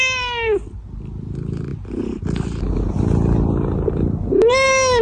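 A cat meows twice, once at the start and again about four and a half seconds in, each call rising then falling in pitch, with a low rumbling noise between them.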